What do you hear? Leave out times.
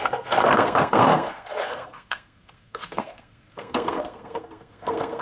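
Plastic glue sticks clattering and rattling against one another.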